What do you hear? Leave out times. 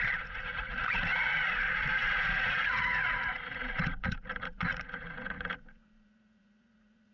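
Onboard sound of an Arrma Kraton V3 brushless RC truck on 6S driving over asphalt: the electric motor whines, rising and falling in pitch, over drivetrain rattle and tyre noise.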